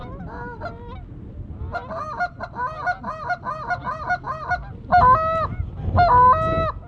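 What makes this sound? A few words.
goose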